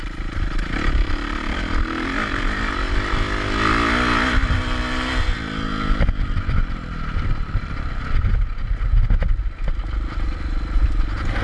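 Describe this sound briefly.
Dirt bike engine revving up and down as it is ridden hard along a rough trail, over a heavy low rumble.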